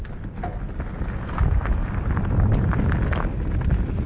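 Mountain bike rolling down a dirt trail: a low rumble of tyres and wind on the microphone that grows louder about one and a half seconds in, with scattered clicks and rattles from the bike over the rough ground.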